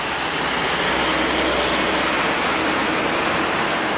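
UD Quester box truck driving past close by: its diesel engine gives a steady low note under a wide, even rush of tyre and road noise.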